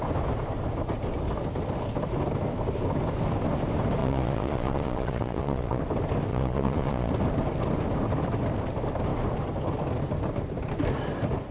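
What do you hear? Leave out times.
Wooden roller coaster train heard from the front seat, its wheels rumbling and clattering loudly along the wooden track.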